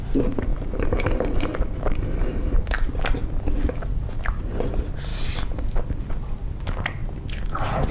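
Close-miked eating of soft cream-filled sponge cake: wet chewing and lip-smacking with many small mouth clicks, and the metal spoon scooping into the cake.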